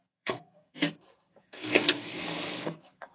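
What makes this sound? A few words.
sewing machine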